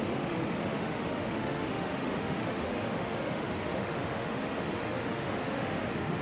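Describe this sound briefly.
Steady roar of ocean surf breaking along a sandy beach, an even wash of noise with no distinct waves or other sounds standing out.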